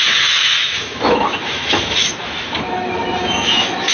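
Rebar bending machine bending a bundle of steel bars into stirrups: a rushing hiss at first, then sharp metal clanks of the bars against the bending pin and disc, with a faint steady whine from the machine in the second half.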